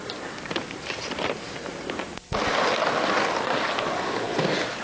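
A few faint knocks and scuffs, then a sharp tape-edit click about two and a half seconds in, followed by skateboard wheels rolling on concrete as a steady rough rumble with occasional clicks.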